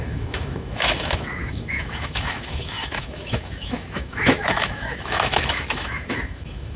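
Banana leaves rustling and tearing as they are pulled from the plant, a few faint crackling snaps, the loudest a little past the middle.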